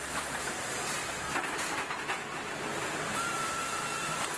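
Assembly-line factory noise, a steady mechanical hiss and clatter with a knock about one and a half seconds in. Near the end, a power nutrunner whines for about a second as it runs down a wheel's lug nuts.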